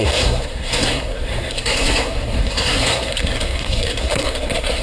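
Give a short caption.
Footsteps and gear shuffling on a gritty concrete floor.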